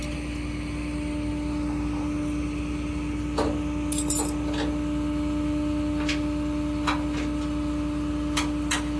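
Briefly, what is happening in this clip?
Flatbed tow truck's engine idling with a steady, constant hum. About a dozen short metallic clinks of tie-down chains and hooks being handled come and go over it.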